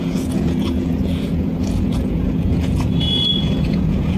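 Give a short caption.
Close-up eating sounds: scattered wet clicks and smacks of chewing and of fingers mixing rice on a plate, over a steady low hum.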